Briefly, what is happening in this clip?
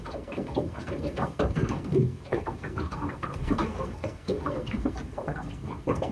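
Water lapping and slapping against the hull of a small aluminium boat, an irregular run of small splashes and knocks.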